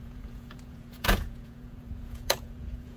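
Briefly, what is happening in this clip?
An old vehicle's steel door being worked open.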